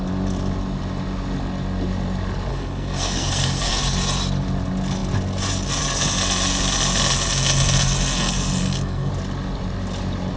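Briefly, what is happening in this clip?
A small fishing boat's engine running steadily.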